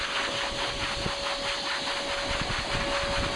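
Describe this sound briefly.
Blow dryer running steadily: a constant rush of air with a steady motor whine, and the airflow gusting against the microphone in irregular low rumbles as it is worked through a puppy's thick coat.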